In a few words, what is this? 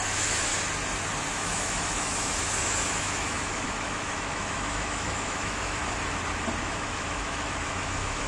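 road traffic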